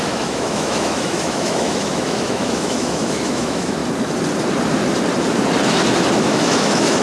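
Ocean surf: a steady wash of breaking waves that swells louder over the last two seconds.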